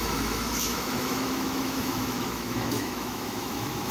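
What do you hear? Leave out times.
Caterpillar E120B hydraulic excavator's diesel engine running steadily as it digs, its note rising and falling a little, with a few sharp knocks scattered through.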